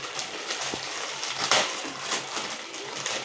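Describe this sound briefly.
Crinkling and rustling of plastic crisp packets being torn open and handled.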